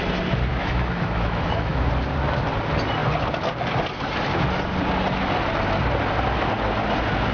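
Vehicle engine running steadily in low gear, with the rumble and crunch of tyres over a rough dirt and gravel track, heard from inside the cabin. The sound drops away briefly near the end.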